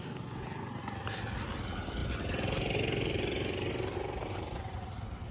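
A motor vehicle passing by, its engine noise building to a peak about halfway through and then easing off. A short child's vocal sound comes right at the start.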